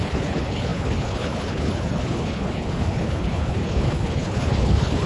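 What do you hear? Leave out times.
Steady rushing noise of heavy surf breaking on the shore, with wind buffeting the microphone.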